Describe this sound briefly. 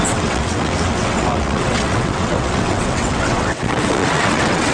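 Steady rush of water and broken ice churning along an icebreaking cutter's hull as it pushes through river ice, with wind on the microphone.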